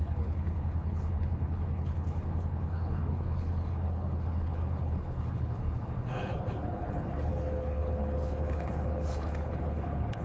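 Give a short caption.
Engine drone of a moving road vehicle heard from inside its cabin, steady and low throughout.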